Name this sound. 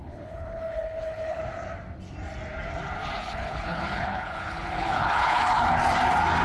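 race car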